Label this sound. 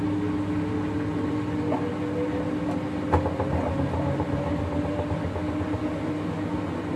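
washing machine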